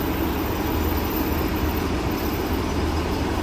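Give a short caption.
City bus engines running at a stop amid street traffic: a steady low rumble.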